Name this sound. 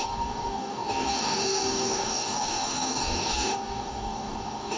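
glass grinder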